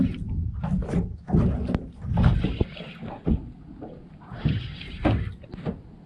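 Irregular knocks and bumps on a small fishing boat, with low rumbling and three short hissing, splash-like bursts.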